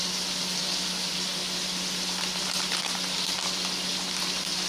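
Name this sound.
kitchen noise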